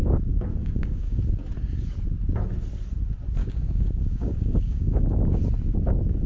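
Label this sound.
wind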